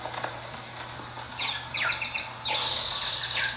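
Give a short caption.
78 rpm shellac record played on a Victrola 8-30X: a few handling clicks as the disc is set down and the reproducer needle lowered.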